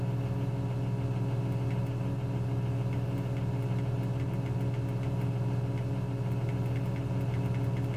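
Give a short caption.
Motor grader's diesel engine idling steadily, heard from inside the cab as a constant low hum.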